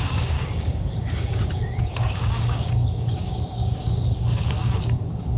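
Repeated short, high chirps from a calling animal, with a few faint gliding calls, over a steady low hum.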